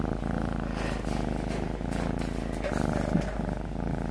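Tabby cat purring steadily, close to the microphone.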